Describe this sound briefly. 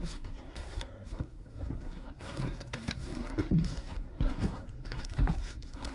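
Irregular footsteps and thuds on wooden attic joists as a person steps from joist to joist, with scattered knocks throughout.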